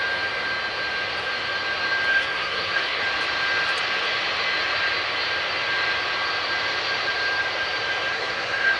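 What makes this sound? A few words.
jet engine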